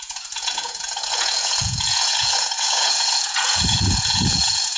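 Hand-pulled chain hoist lifting a heavy cast-iron saddle: the hoist's ratchet pawl clicks rapidly and steadily as the hand chain rattles through. A few dull low thuds come about two seconds in and again around four seconds in.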